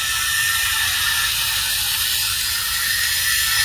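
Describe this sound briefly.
Steady chorus of forest insects: a dense, even high hiss with a few thin, drawn-out wavering tones running through it.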